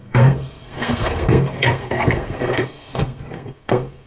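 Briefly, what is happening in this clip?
Rusty metal parts of an old potato slicer handled and scraped in its metal housing: scattered clinks, knocks and scraping.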